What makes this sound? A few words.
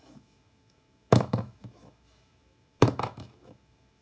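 highlighter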